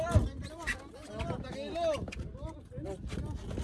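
People's voices talking and calling out, with a short thump about half a second in.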